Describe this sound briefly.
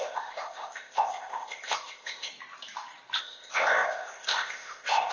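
Water being splashed and sloshed by hand in a series of irregular splashes, drips and trickles.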